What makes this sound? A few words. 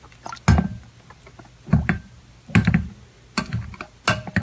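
stirring utensil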